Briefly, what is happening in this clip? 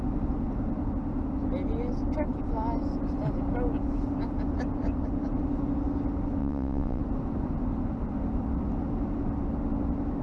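Steady drone of a car cruising on an open two-lane highway, heard from inside the cabin: tyre and engine noise with a constant low hum.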